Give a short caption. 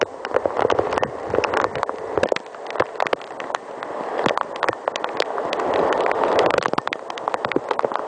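Heavy rain pouring down: a steady rush of water noise.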